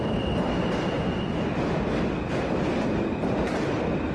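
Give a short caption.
R160 subway train pulling out of an elevated station, its cars rolling past with clickety-clack over the rail joints and a high steady whine that steps up in pitch.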